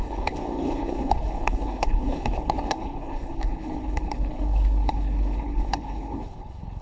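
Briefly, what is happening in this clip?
A motor vehicle engine revving up and down again and again, with many sharp clicks and rattles over it.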